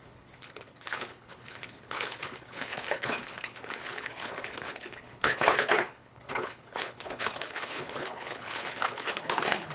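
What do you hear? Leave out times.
Plastic parts bags crinkling and rustling as they are cut open and handled, with scattered light clicks and knocks of plastic and metal parts.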